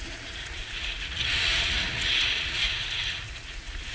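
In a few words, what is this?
snowboard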